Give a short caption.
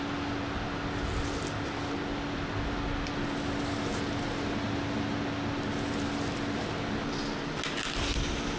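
Steady machine hum with a constant low tone, as from a fan running in a small room.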